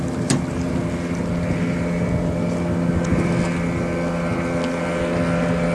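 Outboard motor of a small cabin motorboat running steadily at planing speed, a constant engine drone with the hiss of the hull and wake. A single sharp click about half a second in.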